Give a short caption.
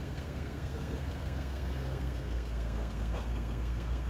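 A motor vehicle engine running nearby, a steady low rumble throughout.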